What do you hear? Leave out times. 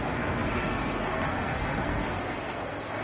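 Diesel engines of parked fire engines running steadily, with cars passing close by on the road.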